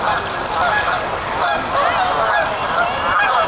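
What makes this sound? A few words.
goose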